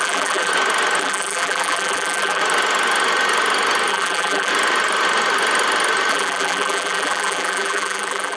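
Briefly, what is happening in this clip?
Old film projector running.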